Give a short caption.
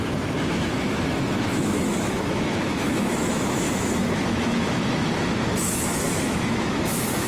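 Freight wagons of a long mixed freight train, covered sliding-wall wagons and tank wagons, rolling past close by at steady speed. Their wheels rumble and clickety-clack continuously over the rails.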